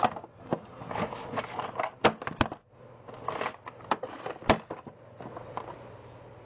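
Stacked clear plastic trays of small glitter jars being handled: shuffling and rubbing of plastic with a few sharp plastic clicks, the loudest near the middle.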